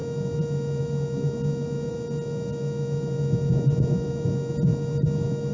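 Steady electrical hum with a held mid-pitched tone in a quiet room, and a few soft knocks about three and a half to four and a half seconds in.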